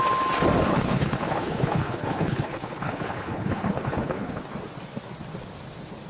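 Thunder rolling after a clap: low rumbles in several waves that slowly die away.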